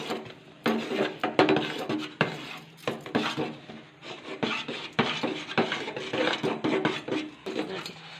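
Metal spatula stirring a thick, cooking moong dal mixture in an aluminium pot, with irregular knocks and scrapes against the pot's sides and bottom.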